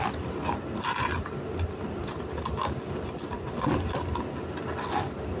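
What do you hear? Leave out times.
Knife cutting crispy breaded chicken nuggets in half on a plastic cutting board: irregular crunches of the crust and taps of the blade on the board.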